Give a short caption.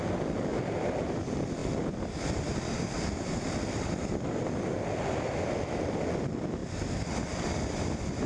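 Wind rushing over a wing-mounted camera on a microlight trike in flight, over the steady drone of the trike's engine and pusher propeller.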